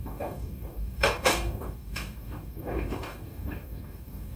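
A few light knocks and clicks of metal parts as an auxiliary belt tensioner is placed onto the front of a Puma 2.4 TDCi diesel engine, the two loudest close together a little over a second in.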